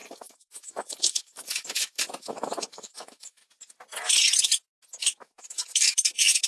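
Ratchet socket wrench clicking and rattling in quick, irregular bursts as spark plugs are tightened clockwise into the cylinder head, played fast-forward. The loudest burst comes about halfway through.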